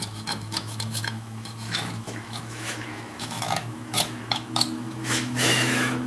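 Small irregular metal clicks and scraping from hand work at a suspension lower control arm's ball joint stud, a cotter pin being worked out of it, with one longer rasping scrape about five and a half seconds in. A steady low hum runs underneath.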